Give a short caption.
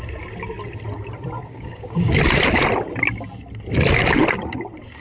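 Scuba diver breathing through a regulator underwater.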